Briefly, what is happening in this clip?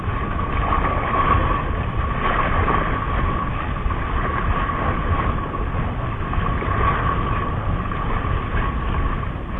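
Wind buffeting the microphone over the wash of small sea waves against a rocky shore, with a thin steady tone running under it.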